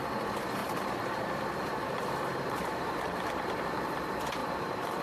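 Iveco Stralis truck driving at a steady pace, its engine and road noise even throughout, with small rattles and a sharper click about four and a half seconds in.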